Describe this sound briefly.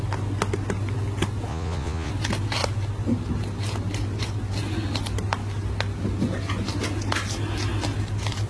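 Lop-eared rabbit eating a strawberry held out by hand: quick, irregular clicks of biting and chewing, over a steady low hum.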